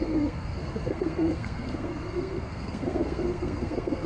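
Birds cooing: low, wavering coos overlapping one another.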